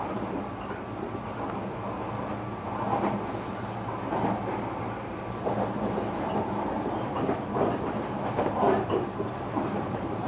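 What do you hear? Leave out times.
Running noise heard inside a JR Kyushu 305 series electric train's motor car: a steady rumble of wheels on rail with a low hum.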